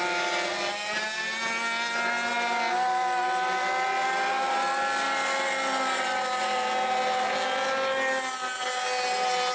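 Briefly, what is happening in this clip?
Several pocket bike (minibike) engines racing at high revs together, each a whining tone that rises and falls in pitch as the bikes accelerate and brake through the corners.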